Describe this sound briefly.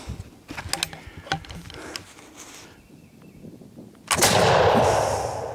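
A 20 gauge smoothbore percussion muzzleloader firing a black-powder load of loose shot.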